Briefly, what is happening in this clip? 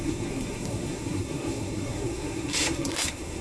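Hands tearing open baked cheese börek on a parchment-lined tray: soft tearing and rustling.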